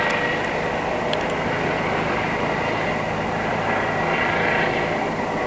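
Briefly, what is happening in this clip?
Helicopter hovering overhead, a steady, even drone of its rotor and engine.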